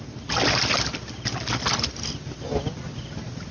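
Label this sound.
water splash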